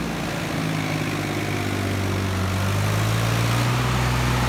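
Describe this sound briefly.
Tractor diesel engine working under load in deep paddy mud, its pitch rising and falling as the revs change.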